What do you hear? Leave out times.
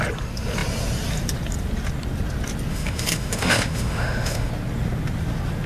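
Scraping, knocking and short rattles from PVC pipe being forced into a tight rubber coupling on a sump pump's discharge line, inside a plastic sump pit.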